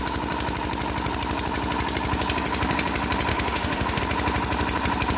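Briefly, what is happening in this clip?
A 10 HP diesel engine driving a 7.5 kVA generator runs steadily with a rapid, even beat and a faint steady whine. The owner says the engine is smoking heavily and cannot take much welding load, and that it needs repair.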